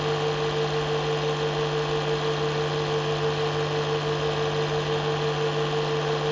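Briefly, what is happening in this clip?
Steady electrical hum: a constant mid-pitched tone over a lower drone, with faint hiss. This is the background noise of a silent film transfer that has no soundtrack.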